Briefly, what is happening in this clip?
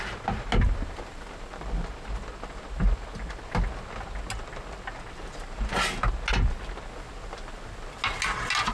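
Light rain falling steadily on the camper, with scattered knocks, clinks and scrapes of cooking gear being handled on a wooden table: a cutting board cleared away and a small gas stove set up and fitted by its hose to a fuel canister.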